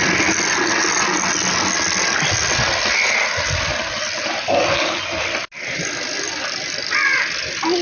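Mountain bike rattling over a rough dirt trail with wind noise on the microphone, then quieter rustling and clicks as the crashed bike lies on the ground and is handled.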